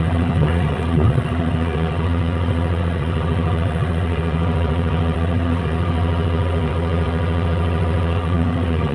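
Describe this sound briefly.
Hyundai Robex 300LC excavator's diesel engine running steadily under load, with a hydraulic whine rising and fading as the boom lifts and swings the loaded bucket.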